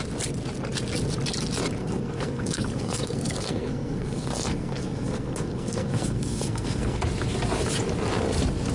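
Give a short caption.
Close-miked chewing of egg salad with lettuce, chicken and boiled egg: wet mouth clicks and smacks with crunching of lettuce, coming irregularly throughout. A steady low hum runs underneath.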